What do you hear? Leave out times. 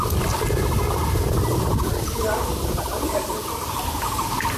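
Floodwater sloshing and dripping around a cast net as it is drawn in by hand through shallow water, with faint squeaky chirps throughout.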